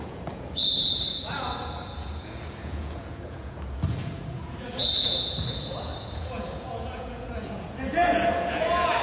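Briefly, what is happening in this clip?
Indoor football match in a large echoing hall: players shouting and calling to each other, with occasional thuds of the ball being kicked or bouncing.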